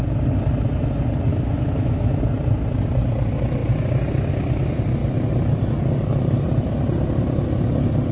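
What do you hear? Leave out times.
The four Wright R-3350 radial engines of a B-29 Superfortress idling together in a steady, loud, deep drone.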